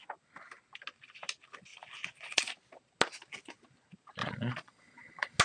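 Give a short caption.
Paper inserts and a plastic Blu-ray case handled by hand: rustling and crinkling, with scattered sharp clicks from the plastic case.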